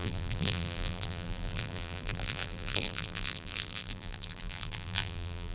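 Car heard from inside the cabin, moving slowly with a steady low engine hum, with scattered light clicks and rattles throughout.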